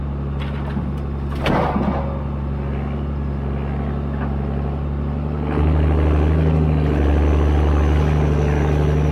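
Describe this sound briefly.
John Deere 1410D forwarder's 6.8-litre diesel engine running steadily, with sharp knocks and clunks now and then.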